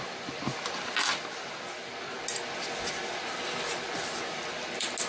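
A few light metal clinks and taps as machined parts of an indexer housing are handled and taken off. The loudest comes about half a second in, and two quick clicks come near the end.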